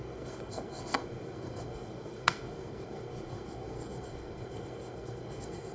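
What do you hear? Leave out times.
Pencil scratching and shading on sketchbook paper in quick, uneven strokes, with three sharp ticks along the way and a faint steady hum underneath.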